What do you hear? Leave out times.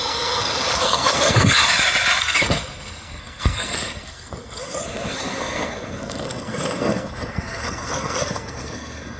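Electric RC monster trucks driving hard on a dirt and grass field, their motors whining up and down as the throttle changes, with several sharp thumps as trucks land jumps or hit the ground.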